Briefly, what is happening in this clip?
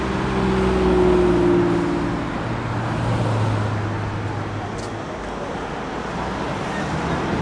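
City street traffic: a steady rush of passing vehicles.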